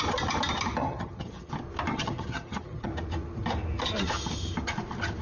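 Undercoat being scraped off a car's steel underbody by hand: irregular metallic scrapes and knocks, with one longer, hissing stroke about four seconds in.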